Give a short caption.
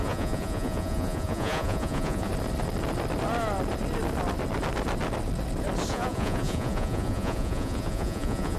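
Steady helicopter cabin noise: the rotor and engine drone running evenly throughout, heard from inside the aircraft during low-level flight.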